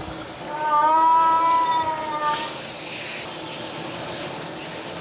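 A cat in the bath gives one long, drawn-out meow, then a handheld shower sprayer starts hissing a steady spray of water a little before the midpoint and runs on.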